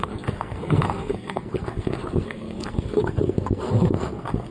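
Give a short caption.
English bulldog licking and lapping mashed potatoes off a plate.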